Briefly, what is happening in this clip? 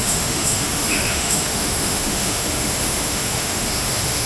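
Steady high-pitched insect chorus of crickets and cicadas over a faint low hiss of light wind.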